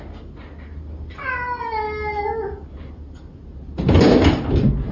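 Domestic cat meowing: one long meow, then a loud thump about four seconds in as the cat jumps up against the window glass, and another meow beginning at the end.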